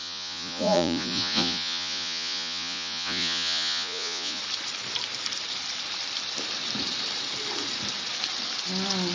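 Spice paste sizzling in a hot wok as raw chicken pieces are added and pushed about with a metal spatula, with a steady frying hiss and a few light knocks.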